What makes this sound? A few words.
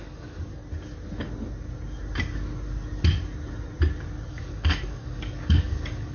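rolling pin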